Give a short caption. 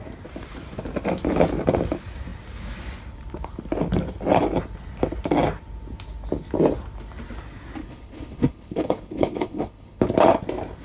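A dog chewing a puffed pig snout treat: irregular crackling crunches and tearing bites with short pauses between them.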